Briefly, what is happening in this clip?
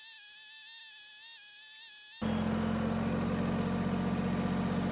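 Compact tractor's engine running. First comes a high, wavering whine.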